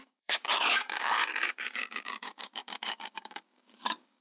Sound effects > Objects / House appliances
Open a Fish Can recorded with my Shure SM 7B.